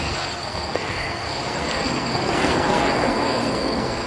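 Insects chirring steadily outdoors in a thin, high-pitched trill, with a soft rustle about two and a half seconds in.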